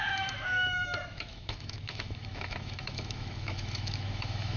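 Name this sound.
rooster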